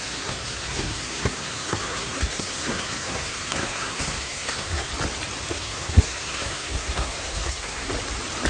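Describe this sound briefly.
Steady hiss of rain falling on forest foliage, with irregular soft low thumps of footsteps on a wet dirt track.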